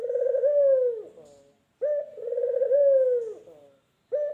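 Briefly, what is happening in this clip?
Male ringneck dove (Indonesian 'puter lokal') cooing over and over.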